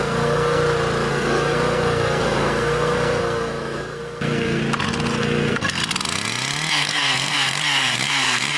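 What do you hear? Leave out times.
Petrol chainsaw engine running at a steady speed.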